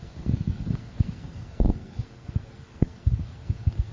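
Irregular low thuds and bumps, with a sharper knock about two seconds in and a cluster of them near the end, over a faint steady hum.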